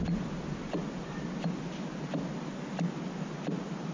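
Shaft in an opened Kohler KT-17 twin's crankcase being slid back and forth, its excess end play letting it knock against its stops. Short metal clicks come about one every two-thirds of a second. The owner measures the end play at a sixteenth of an inch and calls it insane.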